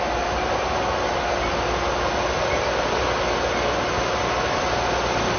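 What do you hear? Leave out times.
Large wheeled farm tractor's engine running steadily: an even rushing noise with a faint steady whine over it.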